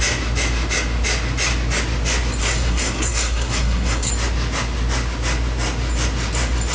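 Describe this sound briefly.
Breath of fire.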